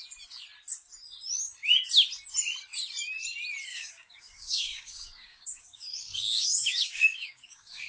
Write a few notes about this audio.
Birds on trees, Belém, weekend confinement. Recorded on a zoom H5 with a HSX6 XY stereo capsule and isotope RX treatment.